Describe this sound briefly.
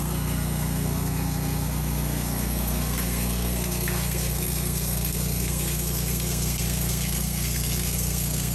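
Truck-mounted pressure washer running with a steady low hum, under the steady hiss of the high-pressure water jet from the wand as it sprays a concrete porch and a screen door.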